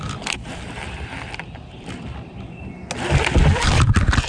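A single sharp click about half a second in, then from about three seconds in a loud rustle of clothing and hand handling close to the microphone, with several knocks, as the angler swings his fishing rod.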